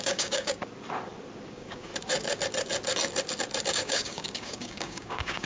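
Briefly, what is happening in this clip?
Sandpaper rubbed quickly back and forth on a metal part of a flatlock sewing machine.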